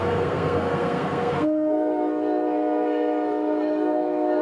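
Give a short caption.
New Jersey Transit push-pull commuter train of multilevel coaches rolling in past the platform.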